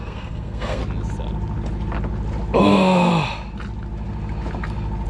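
Steady low mechanical hum of the boat's machinery, with a man's drawn-out shout falling in pitch about three seconds in.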